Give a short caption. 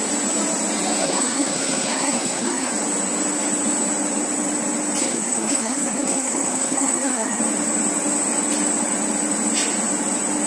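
Steady machinery hum of a Statec Binder semi-automatic big-bag filling line, with a low steady tone under a high hiss, as a filled bag on its pallet moves out along the roller conveyor. A few faint clicks sound over it.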